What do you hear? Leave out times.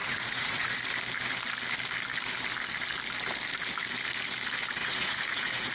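Chicken pieces shallow-frying in hot oil in a pan: a steady, dense sizzle with constant fine crackling as the skin browns.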